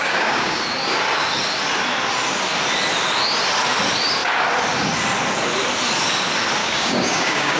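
Electric 1/12-scale RC racing cars lapping: high motor whines that rise and fall as they speed up and slow down, over a steady hiss. Sharp knocks come about four and a half and about seven seconds in.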